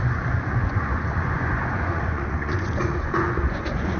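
Steady low rumble of wind on the phone's microphone mixed with road traffic, with no sharp sounds.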